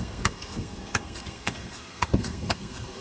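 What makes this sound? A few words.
knocks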